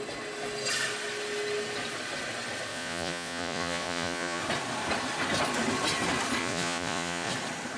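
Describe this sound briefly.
Manx Electric Railway Car 1, a vintage electric tramcar, running past on its rails.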